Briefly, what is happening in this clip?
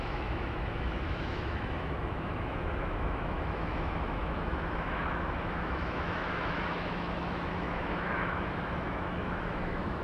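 Jet engines of a Boeing 777 freighter at takeoff thrust, a loud steady rushing noise through the takeoff roll and climb-out, broken by a few abrupt changes where the recording is cut.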